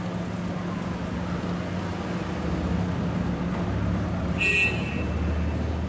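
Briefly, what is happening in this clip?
Road traffic queuing and creeping past.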